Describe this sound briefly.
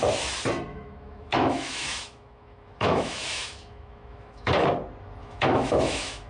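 Stiff-bristled push broom sweeping a concrete floor.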